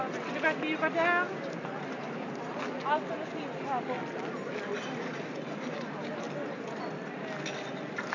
Malmö, Sweden - Malmö restaurants
Making a short walk on one of the main square of Malmö, sound of the restaurants, during a very shiny day off.